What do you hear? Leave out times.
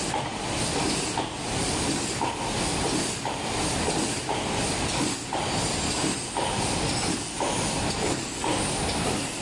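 Paper cup machine running in line with a double-wall sleeve machine.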